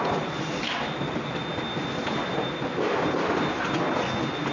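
Steady factory-floor machinery din with a thin high whine, broken by a few light metallic clinks from work on a CNC router's aluminium T-slot table.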